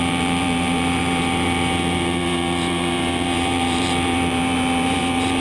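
Electric motor and propeller of a HobbyZone Super Cub model airplane running at a steady pitch, a constant whine heard close up from a camera mounted on the plane's underside.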